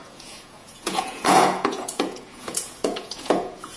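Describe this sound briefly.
Hands kneading soft maida dough in an enamel pot: a run of irregular soft thuds and knocks as the dough is pressed and turned against the pot.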